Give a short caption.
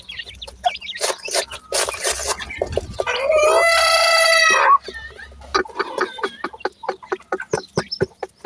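Black francolin adults and chicks pecking at food on bare dirt: a scatter of quick taps and clicks.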